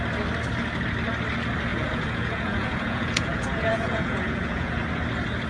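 Busy street ambience: steady traffic noise with people talking in the crowd around. A brief sharp click stands out a little past halfway.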